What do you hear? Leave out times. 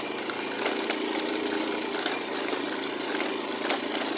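A small motorbike engine running while the bike rides over a rough, stony dirt track, mixed with rattling and crunching from the bike and its tyres on the loose stones.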